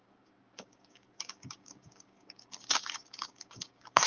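Foil trading-card pack wrapper crinkling and tearing as it is opened by hand: irregular sharp crackles that start about one and a half seconds in and grow louder, the loudest burst just before the end.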